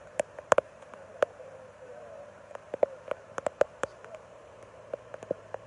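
Rushing floodwater as a faint steady wash, with irregular sharp clicks and taps close to the microphone, a couple a second.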